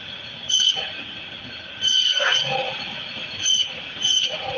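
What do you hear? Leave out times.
Meat band saw running, its blade screeching each time it cuts through a whole bhetki fish, scales and bone.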